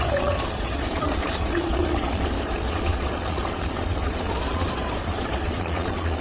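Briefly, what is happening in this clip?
Mutton curry sizzling and bubbling steadily in oil and its own juices in a kadai on a low gas flame, the meat at the slow-frying (kosha) stage.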